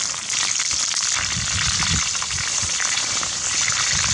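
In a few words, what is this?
frying oil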